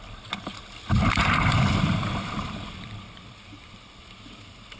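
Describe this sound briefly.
Choppy water splashing and slapping against a sea kayak's hull.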